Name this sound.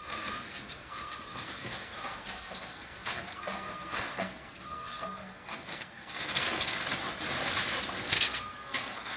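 reversing alarm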